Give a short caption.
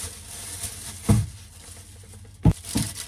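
Thin plastic shopping bag rustling and crinkling as a hand rummages in it, with a few sharp knocks of items being handled.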